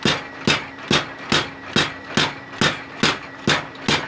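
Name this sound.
power hammer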